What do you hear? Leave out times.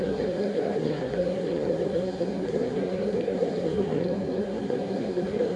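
Forge running with a steady, unbroken rushing noise while a knife blade heats inside it, waiting for the steel's tip and heel to reach non-magnetic temperature before the oil quench.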